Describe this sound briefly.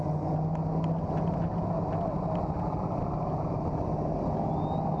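Dirt-track race car's engine running loud and steady at a near-constant pitch, heard from inside the cockpit, with a few faint rising whines of other cars going by.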